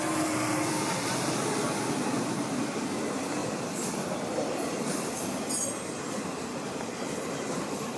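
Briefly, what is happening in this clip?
A Florida East Coast Railway freight train passing close by.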